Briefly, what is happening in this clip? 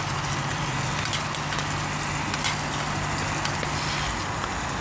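Steak frying in a pan on a camp stove: a steady sizzle with scattered spitting pops, the steak drawing the heat out of the pan.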